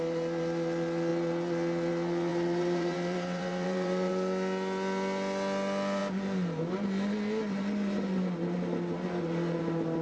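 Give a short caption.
Onboard sound of a TC 850 race car's engine under full throttle, heard from inside the cockpit. The pitch climbs slowly along the straights and drops sharply as the driver lifts for corners.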